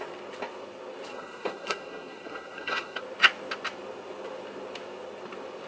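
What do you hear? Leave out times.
Scattered clicks and knocks of metal tools and skateboard truck parts being set down and handled on a wooden workbench, over a faint steady hum.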